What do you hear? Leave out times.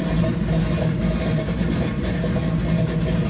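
1967 Camaro's big-block V8, fitted with a Comp Cams Mutha Thumper camshaft, idling steadily through a Flowmaster Super 44 stainless steel exhaust with stock cast iron manifolds.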